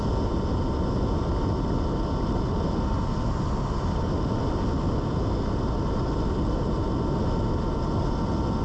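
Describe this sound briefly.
Riding noise from a Talaria Sting electric dirt bike: steady wind rush on the microphone with a constant high whine over it.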